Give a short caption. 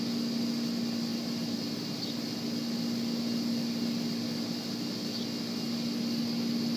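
A steady low hum with a steady high hiss above it, unbroken throughout, with a few faint short high ticks here and there.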